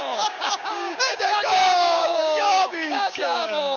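A football commentator laughs, then lets out a long, wordless celebratory yell, slowly falling in pitch, for a goal just confirmed after a VAR check.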